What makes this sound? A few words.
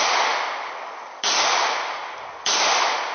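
gunshot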